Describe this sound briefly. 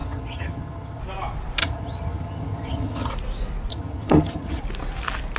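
A metal spoon scraping kimchi paste from a stainless steel bowl onto fish in a plastic container and stirring it: quiet wet scrapes and light taps, with a few sharp clicks of the spoon against the dish.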